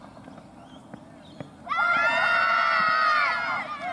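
Cricket fielders shouting an appeal together: several women's voices in one loud, held cry that starts about two seconds in, lasts nearly two seconds and then fades.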